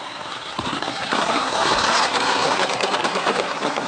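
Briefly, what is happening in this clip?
A long train of garden-railway coaches rolls past close by, its wheels making a rapid, continuous clatter on the small-scale track.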